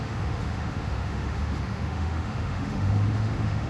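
Steady low engine rumble, with a low hum that gets louder about three seconds in.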